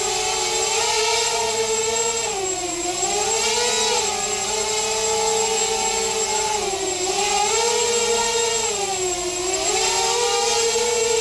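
Eachine Racer 250 quadcopter's brushless motors and propellers whining in flight, the pitch dipping and rising again every few seconds as the throttle is worked to hold it in a hover.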